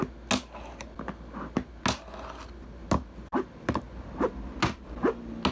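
Fingerboard clacking on a wooden desk as tricks are flicked and landed: an irregular run of sharp clicks and knocks, about two or three a second, with a few louder landings.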